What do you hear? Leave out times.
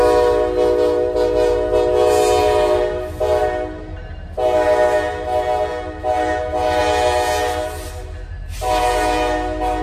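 Norfolk Southern diesel freight locomotives rumbling past close by, with a grade-crossing bell dinging steadily.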